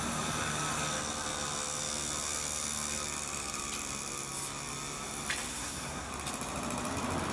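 A small engine running steadily and close by, its hum holding at one level throughout, with a couple of faint light clicks about halfway through.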